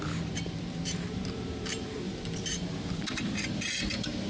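Light metallic clicks and a short scrape as a steel square is handled against a miter saw blade and table, over a faint steady hum.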